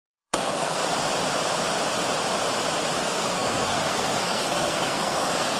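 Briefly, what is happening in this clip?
Rushing water of a mountain creek cascading over rocks.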